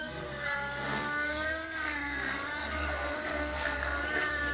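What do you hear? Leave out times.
Nitro-powered RC helicopter in flight: a high engine and rotor whine that wavers up and down in pitch as it manoeuvres and passes.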